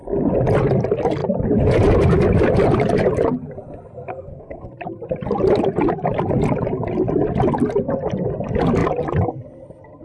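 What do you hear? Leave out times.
Scuba diver breathing through a regulator underwater.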